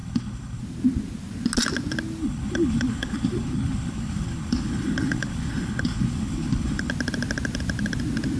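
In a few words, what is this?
airsoft pistol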